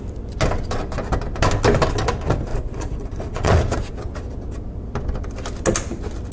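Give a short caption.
Bolts being hand-tightened into a plastic engine underbody shield: a few scattered sharp clicks and light scrapes of tool and fastener.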